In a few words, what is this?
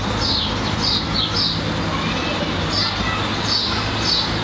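bird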